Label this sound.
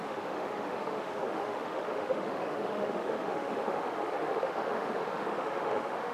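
avalanche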